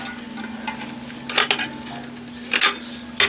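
Hand caulk gun squeezed to lay caulk on the back of a plaster rock casting, its trigger and plunger rod giving a few short, sharp clicks in the second half, over a steady low hum.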